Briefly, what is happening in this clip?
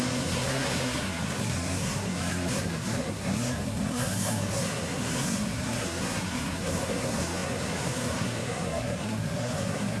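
Off-road vehicle engines revving, their pitch rising and falling again and again over a continuous loud run.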